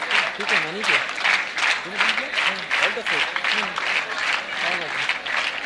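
Audience applauding steadily, with voices talking faintly underneath.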